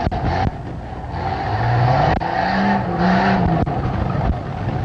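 Pickup truck engine revving as the truck drives across a dirt arena: its pitch climbs about two seconds in, holds briefly, then eases off. A few sharp knocks sound over it.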